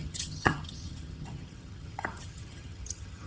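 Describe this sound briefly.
Silicone spatula stirring a tuna and mayonnaise filling in a glass bowl: quiet, scattered clicks and taps of the spatula against the glass with soft squishing, and a few sharper taps.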